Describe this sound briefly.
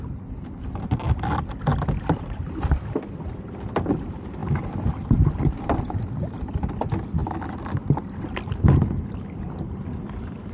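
Sea water sloshing and slapping against a small boat's hull while a lobster pot is hauled up the side on its rope, with irregular knocks and splashes as the pot comes out of the water.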